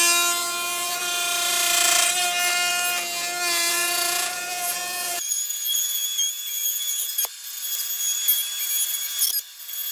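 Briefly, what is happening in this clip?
CNC machine cutting metal: a steady, high-pitched, harsh ringing whine from the cutter over scraping noise. The pitch shifts slightly now and then as the cut changes.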